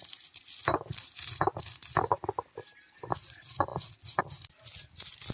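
Stone roller crushing dry coriander seeds and black peppercorns on a flat grinding stone: an irregular run of sharp cracks and crunches, with low knocks of stone on stone.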